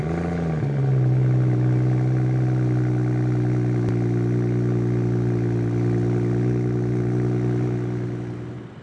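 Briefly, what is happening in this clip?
BMW M235i's turbocharged 3.0-litre inline-six exhaust starting up and settling into a steady fast idle.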